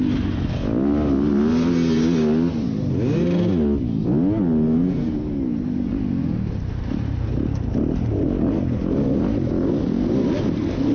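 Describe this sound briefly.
Yamaha dirt bike's engine heard from the rider's helmet camera, its pitch rising and falling over and over as the throttle is opened and closed through the course.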